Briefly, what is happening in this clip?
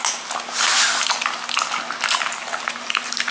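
A small dog gnawing a large, hard chew treat: a run of irregular crunches and cracks as its teeth work the stick.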